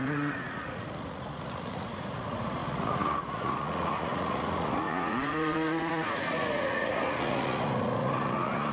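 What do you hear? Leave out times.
Small engine of an open-frame buggy running as it drives around, its note rising and falling with the throttle.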